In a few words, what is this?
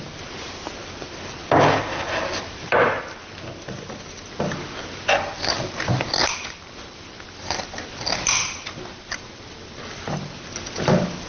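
eating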